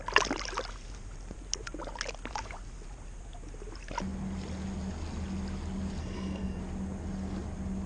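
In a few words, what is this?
lake waves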